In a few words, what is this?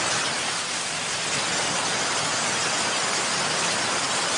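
rain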